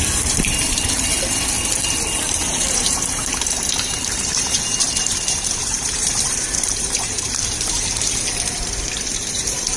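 Stone courtyard fountain running steadily, its water welling up over a mound of stones and splashing into the basin.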